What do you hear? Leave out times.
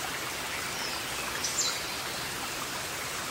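Forest ambience: a steady rushing background with small birds chirping at intervals.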